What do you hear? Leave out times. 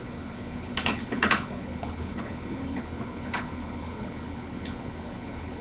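Steady low hum of machinery.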